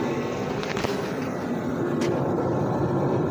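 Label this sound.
dipstick handling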